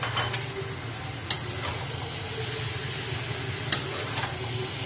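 Spoon stirring zarda rice cooking in ghee and sugar in a pot over low heat, with a steady low hum beneath. Two sharp clinks stand out, about one and a half seconds in and again at about four seconds.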